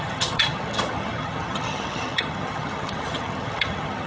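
A few sharp, light clicks, the loudest about half a second in, another about two and a half seconds in and one near the end, over a steady background hiss.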